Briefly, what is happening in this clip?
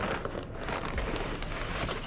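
Paper takeout bag rustling and crinkling in a hand, with irregular crackly rustles throughout.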